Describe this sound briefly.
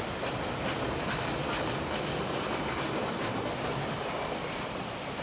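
Freight wagons rolling past at close range.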